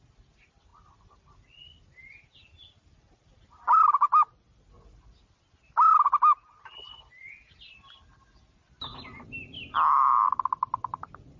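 Zebra dove (perkutut) cooing. Two short bursts of rapid coos come about three and a half and five and a half seconds in, then a longer rolling coo near the end that breaks into fading staccato notes.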